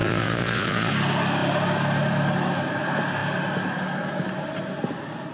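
A motor vehicle driving past, its steady engine hum and tyre noise fading away over the last few seconds.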